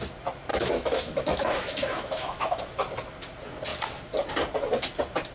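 Irregular clicks and ticks from a computer mouse being clicked and scrolled to zoom a map.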